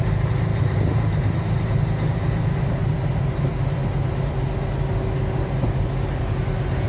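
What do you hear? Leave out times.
A truck's engine and road noise heard inside the cab as it drives along a highway at steady speed: an even, low drone with no changes in pace.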